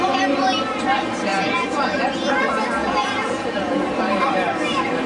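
Chatter of many overlapping voices, people talking at once without any one voice standing out.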